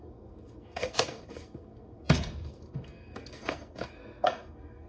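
Metal spoon tapping and scraping against a steel cooking pot and plastic spice jars while spice powder is spooned onto raw chicken, with plastic jar handling: a series of scattered clicks and taps, with one sharp knock about two seconds in.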